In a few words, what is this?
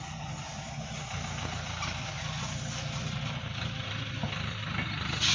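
truck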